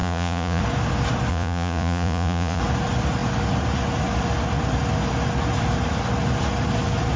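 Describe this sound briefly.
Bizon Rekord Z058 combine harvester running under load as it harvests grain: its diesel engine and threshing machinery make a steady drone with a steady whine.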